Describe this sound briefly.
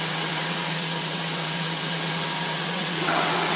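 A machine running steadily.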